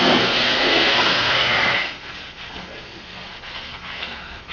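Electric power sander running loudly on the wooden hull of a small boat, then switched off about two seconds in.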